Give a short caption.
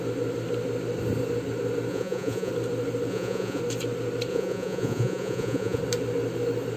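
A steady low mechanical hum.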